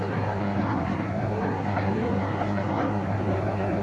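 Steady low electrical hum of supermarket equipment, with a faint murmur of voices in the background.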